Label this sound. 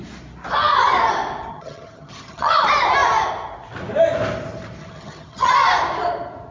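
children shouting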